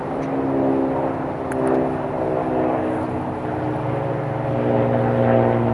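An engine droning steadily, its pitch drifting slightly lower in the last few seconds.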